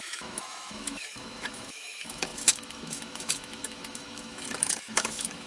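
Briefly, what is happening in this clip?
Small hard plastic and metal parts clicking, knocking and clinking as an RC crawler chassis is assembled by hand, with a gearbox being set into the frame and a servo fitted. The clicks are scattered and irregular.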